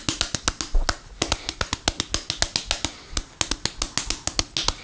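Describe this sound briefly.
A small dog licking and smacking its lips and tongue close to a microphone: a long run of rapid, irregular wet clicks.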